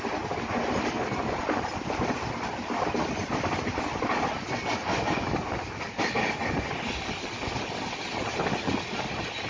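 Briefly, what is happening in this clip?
Passenger train running on the track, heard through an open coach window: a steady rumble and rush of wheels on the rails with irregular clacks over rail joints.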